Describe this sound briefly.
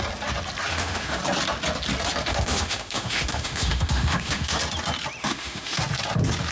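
Iron-tired wooden wheel rolling and bumping over concrete, with shuffling footsteps: a steady run of irregular knocks and clatter.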